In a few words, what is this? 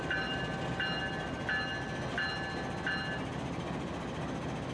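train bell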